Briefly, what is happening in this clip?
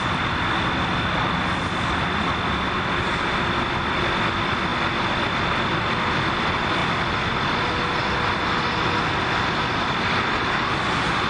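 Steady, even outdoor roar of noise.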